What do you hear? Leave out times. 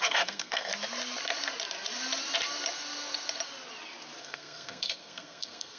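Metal clinks and knocks as cast iron pieces are handled and set down on a concrete floor.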